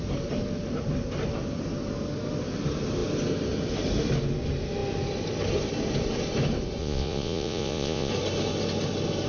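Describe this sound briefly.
Komatsu PC200 hydraulic excavator's diesel engine running steadily under working load while the boom and bucket dig and move soil, heard from inside the cab. A few brief knocks sound now and then.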